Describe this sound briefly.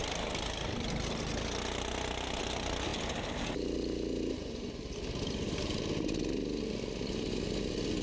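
Small single-cylinder go-kart engine running hard, its pitch climbing and dropping again and again as the throttle is opened and closed.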